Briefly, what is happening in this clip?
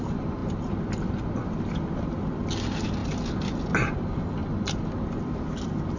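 Tortilla chips crunching as they are bitten and chewed, heard as scattered sharp crackles over a steady car-interior hum.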